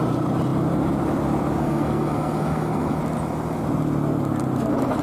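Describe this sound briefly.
Ex-JR 107 series electric multiple unit moving slowly through the depot yard, a steady hum from its electrical equipment fading as it draws away.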